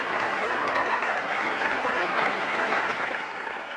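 Audience applauding, a dense steady clapping that begins to fade in the last second.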